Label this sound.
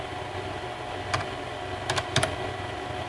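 computer keyboard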